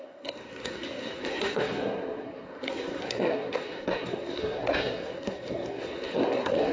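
Paintball markers firing in a large indoor hall: sharp pops at irregular intervals, each echoing briefly, over a continuous din of more shots.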